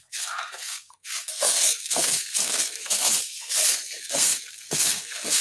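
Stiff straw hand broom scrubbing and sweeping loose straw fodder out of a wooden feeding trough, in brisk scratchy strokes about two a second from about one and a half seconds in. Near the start there is a brief low vocal sound.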